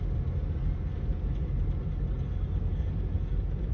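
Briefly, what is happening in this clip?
Steady low road rumble of a moving car, tyres and engine heard from inside.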